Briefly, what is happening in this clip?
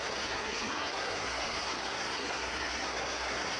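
Shallow trout stream rushing steadily over rocks in a riffle, an even unbroken babble of water.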